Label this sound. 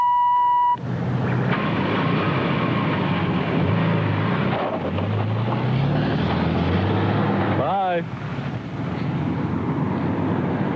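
censor bleep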